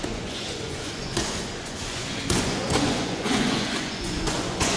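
Boxing sparring: a handful of irregular dull thuds from gloved punches landing and feet moving on the ring canvas.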